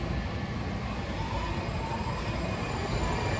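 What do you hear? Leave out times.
Washington Metro 3000-series train pulling out of an underground station.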